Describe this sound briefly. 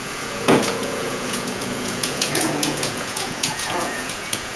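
Bichon Frisé puppies play-fighting.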